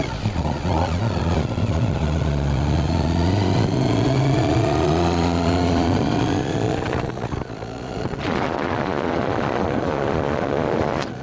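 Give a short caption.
Motorcycle engine pulling away, its pitch rising again and again as it goes up through the gears.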